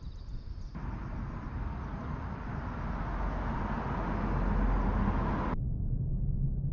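Road traffic passing on the bridge: a broad rushing noise that comes in about a second in and swells, with a low wind rumble on the microphone. About six seconds in the upper part cuts off suddenly, leaving only the low rumble.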